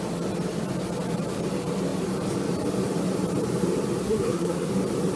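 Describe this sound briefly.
Flatbed laser cutter running while it cuts a sheet of black ABS plastic: a steady, even whooshing drone of its fans and air blowers with a low hum under it.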